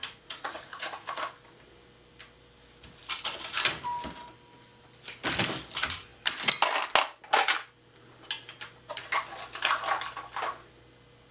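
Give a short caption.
Lee Loadmaster progressive reloading press being cycled through .223 rounds: metallic clanks and clicks from the handle strokes and the turning shell plate, with brass cases and loaded cartridges clinking as rounds are ejected into the bin.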